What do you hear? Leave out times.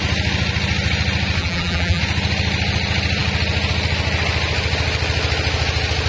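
Band sawmill's drive engine running steadily with an even, unchanging low drone, the saw turning with no cut under way.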